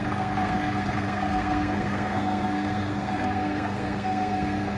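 Amma wet grinder's electric motor running and turning the large drum pulley through its V-belt: a steady hum with a few steady tones. It runs with no noise after its new bearing and belt were fitted.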